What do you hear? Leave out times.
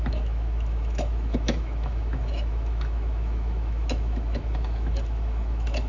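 Scattered light metallic clicks and ticks of an adjustable wrench and a cam bearing install tool being handled on a Shovelhead engine case.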